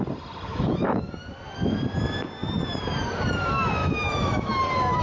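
Emergency-vehicle siren in a slow wail, heard from about a second in: the pitch rises a little, then falls slowly over several seconds. It sounds over the noise of cars driving past close by.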